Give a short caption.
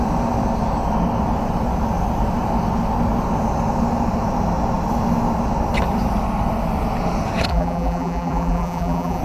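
Sagola 4600 HVLP spray gun running on compressed air as black base coat is sprayed, a steady loud hiss over a low rumble.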